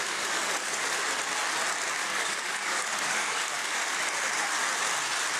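O gauge model freight cars rolling past close by on the track: a steady, loud, dense rolling rattle of metal wheels on rail.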